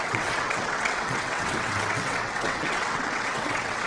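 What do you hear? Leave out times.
Concert audience applauding.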